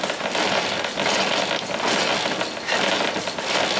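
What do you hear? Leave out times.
Motorcycle gearbox and wet-clutch hub turning over by hand through the back wheel in top gear, driving the oil pump.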